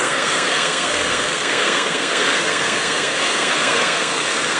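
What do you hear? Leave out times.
Handheld propane torch hissing steadily as it warms a riveted steel ladle joint for a beeswax finish.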